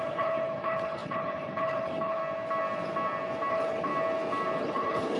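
Japanese railway level-crossing warning bell ringing in a steady repeating ding at about two strokes a second. From about four and a half seconds in, the running noise of an approaching Keikyu 1000-series electric train rises under the bell as the train reaches the crossing.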